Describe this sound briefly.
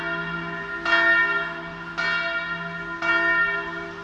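Bell 1, the largest bell of the parish church of St. Mariä Himmelfahrt in Ebrach, tolling on its own. The strokes come at an even pace, and under them a deep hum keeps sounding.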